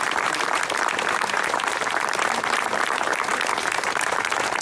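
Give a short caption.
Audience applauding steadily: many hands clapping densely at once.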